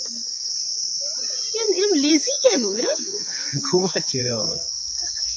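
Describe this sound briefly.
Steady high-pitched chirring of insects in the forest trees.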